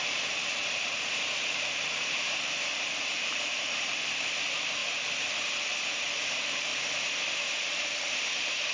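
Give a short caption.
Mini tractor's engine running steadily while driving a tractor-mounted spray pump, with the continuous hiss of the boom nozzles spraying.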